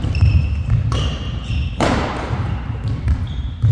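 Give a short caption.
Doubles badminton rally.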